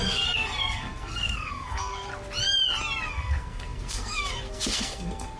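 Young kittens mewing over and over in short, high cries that fall in pitch, about two a second, sometimes overlapping. A brief rustle of handling comes about four and a half seconds in.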